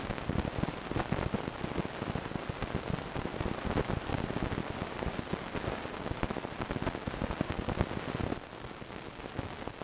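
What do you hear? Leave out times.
A white mouse gnawing and chewing a piece of corn close to the microphone.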